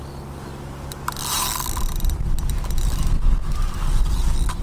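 Fixed-spool fishing reel (Korum KXi 80 Freespin) working mechanically while a hooked barbel is played. From about two seconds in, a heavy low rumble on the microphone becomes the loudest sound.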